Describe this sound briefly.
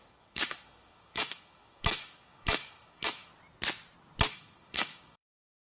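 Pre-charged pneumatic .177 air rifle.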